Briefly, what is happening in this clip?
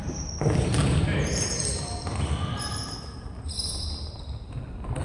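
Futsal ball being kicked and bouncing on a hardwood sports-hall floor, with players' shouts echoing in the large hall.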